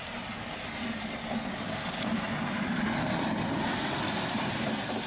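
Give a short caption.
Battery-powered Harley-Davidson ride-on toy motorcycle driving past: its electric drive whirring and its plastic wheels rolling on asphalt.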